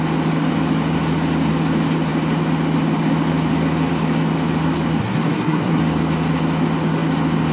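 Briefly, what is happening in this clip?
Vehicle engine idling, heard inside the cab.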